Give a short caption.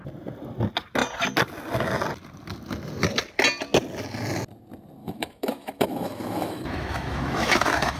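Skateboard wheels rolling on concrete and asphalt, broken again and again by sharp clacks of tail pops, landings and the board striking ledges.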